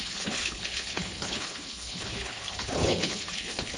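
A perforated metal spatula scraping and stirring pieces of semolina dhokla around a metal kadhai in irregular strokes, over a light sizzle of the oil tempering.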